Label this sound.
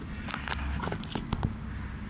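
clicks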